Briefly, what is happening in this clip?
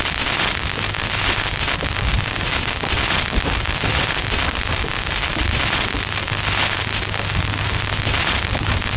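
Steady crackling hiss like static.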